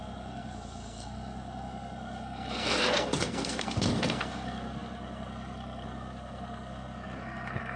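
Bobcat E35 mini excavator's diesel engine running steadily while its bucket pushes over a cut section of cinder-block wall. The blocks crash down loudly about two and a half seconds in, with a second heavy crash about a second later.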